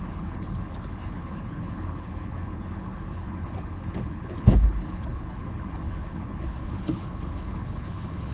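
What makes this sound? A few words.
car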